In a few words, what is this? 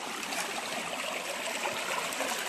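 stream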